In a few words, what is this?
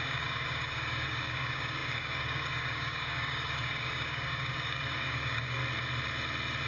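race car engine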